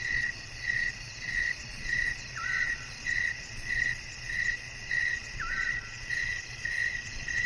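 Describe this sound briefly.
Night chorus of frogs and insects.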